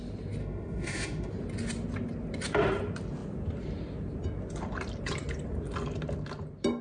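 Kitchen knife scraping and tapping at an artichoke over a cutting board: a scatter of small clicks and scrapes, with one sharp knock about three seconds in and another thud near the end, over a low steady background hum.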